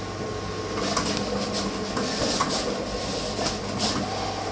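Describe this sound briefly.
Vinyl cutting plotter working on a sheet of printed stickers: a steady motor hum with repeated whirring sweeps and short clicks as the cutting head and the media shuttle back and forth.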